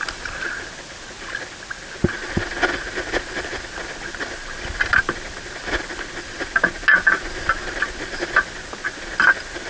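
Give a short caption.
Gaff and tackle knocking and clicking against a small boat's side while a big Atlantic cod is gaffed at the surface.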